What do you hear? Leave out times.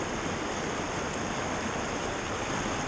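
Creek water rushing steadily over rocks and through riffles.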